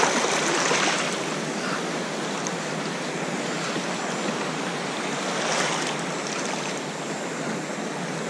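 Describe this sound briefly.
Sea water lapping around a paddled sea kayak, with splashes from the paddle strokes and small waves washing over shoreline rocks.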